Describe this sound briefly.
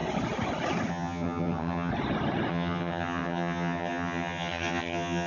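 Rough surf breaking and washing up a sand beach: a steady, loud roar of waves, with hissing surges several times as crests break and wash in.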